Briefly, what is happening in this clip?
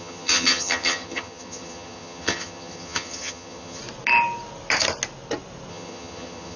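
A metal spoon clinking and scraping against a mixing bowl and utensils as cream cheese, sugar and vanilla are stirred together. It comes as scattered light knocks.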